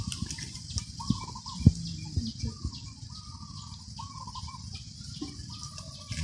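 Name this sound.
chicken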